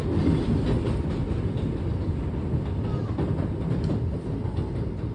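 NYC subway train (1 line) running along elevated track, heard from inside the car: a steady low rumble with faint clicks from the wheels over the rails.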